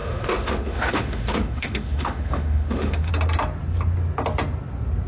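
Irregular metallic clicks and clinks of hand tools working at a lawn tractor's battery terminals and fittings, two or three a second, some in quick pairs.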